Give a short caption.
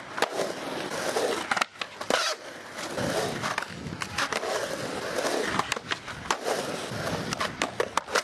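Skateboards rolling on concrete and clacking against the lip of a concrete quarter pipe: repeated sharp board slaps and wheel and truck impacts as tricks are done on the lip, with voices talking now and then.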